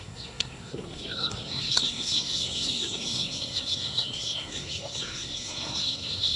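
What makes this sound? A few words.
chicken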